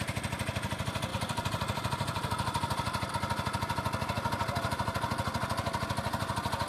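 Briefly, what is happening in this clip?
Small engine of a water pump running at a steady speed with a fast, even pulse, pumping water out of a fish pond.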